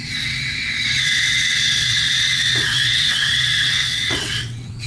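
High, whistling hiss of R12 refrigerant escaping at the can tap as the can is punctured, cutting off suddenly near the end once the connection is tight.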